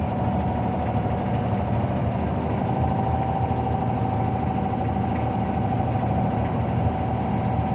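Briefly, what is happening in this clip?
An abra water taxi's diesel engine runs steadily as the wooden boat moves across the water, with a constant whine over the engine drone.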